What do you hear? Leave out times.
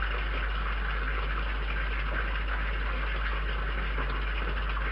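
Steady hiss with a constant low electrical hum from a security camera's microphone. No separate sounds stand out.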